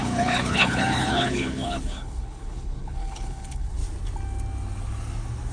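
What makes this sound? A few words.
car engine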